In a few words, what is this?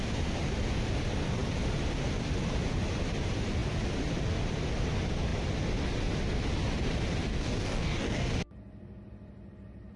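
waterfall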